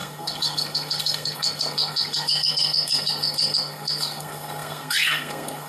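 Baby cockatiel begging while being fed by an adult: a rapid run of high chirps, about six or seven a second, growing louder and then fading. A little after five seconds comes one short, louder call that rises in pitch.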